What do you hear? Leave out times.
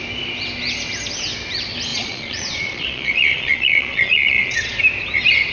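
Songbirds singing in a chorus, many short chirps and trills overlapping.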